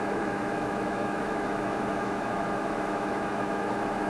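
Steady machine hum with several fixed tones, unchanging throughout.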